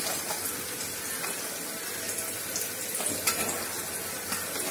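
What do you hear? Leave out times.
Hot sunflower oil sizzling steadily in a kadai, with frequent small pops and crackles from the masala bits left in it after frying bitter gourd pieces.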